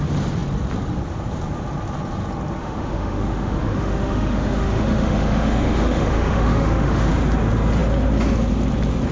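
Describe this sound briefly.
Road vehicle driving, with a steady low engine drone.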